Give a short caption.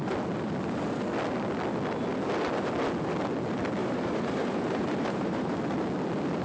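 Wind rushing over the microphone on a moving motorcycle, with road and engine noise beneath, steady throughout.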